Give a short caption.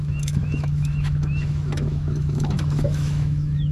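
Electric trolling motor running with a steady low hum as it moves the boat.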